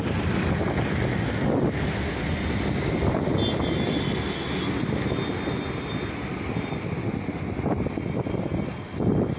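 Wind buffeting the microphone over the steady noise of road traffic passing on the highway.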